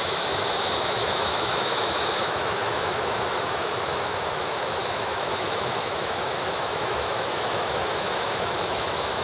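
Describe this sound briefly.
Small waves washing steadily onto a sandy beach, an even surf noise with no breaks.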